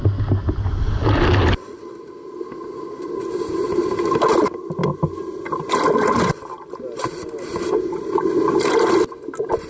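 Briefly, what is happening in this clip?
Heavy shorebreak surf heard from a camera in the water: waves breaking and water washing around and against the camera. Stretches of deep rumble alternate with lighter rushing, and the sound changes suddenly several times.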